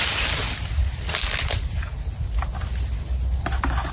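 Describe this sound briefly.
Insects trilling steadily in a high, even tone, with scattered sharp clicks and rustles of leaves and stems as plant stalks are handled and cut.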